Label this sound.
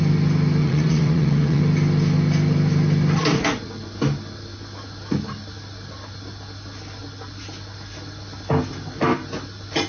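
kitchen appliance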